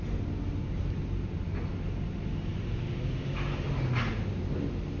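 Cars driving off a ferry down a steel loading ramp, over a steady low hum from the docked ship. A louder rushing noise swells a little under three and a half seconds in.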